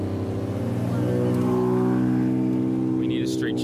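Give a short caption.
Lowered Toyota Chaser sedan driving slowly past at low revs.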